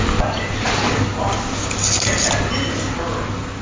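Kitchen handling around a metal rice cooker pot: the fading end of a loud clatter of cookware in the first half-second, then quiet with a few faint light clicks about two seconds in.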